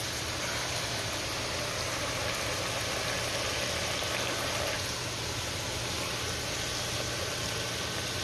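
Risotto simmering and bubbling in a pan as it is stirred with a spatula: a steady hiss of cooking over a low, steady hum.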